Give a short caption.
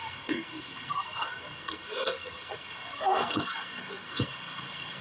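Handling noise from a new scooter shock absorber and its cardboard box: scattered light clicks and knocks.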